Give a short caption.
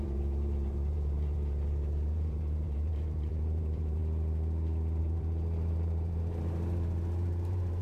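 Humber Pig armoured truck's Rolls-Royce B60 straight-six petrol engine, loud with the engine cover off, pulling steadily as it drives across grass.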